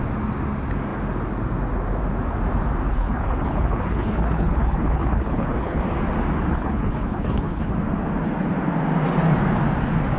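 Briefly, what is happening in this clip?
Road traffic on a multi-lane street.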